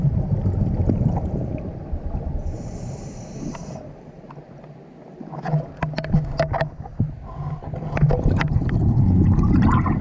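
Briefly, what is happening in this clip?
Scuba diver breathing through a regulator, heard underwater.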